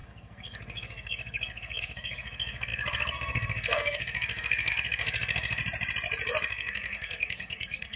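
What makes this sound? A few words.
tractor engine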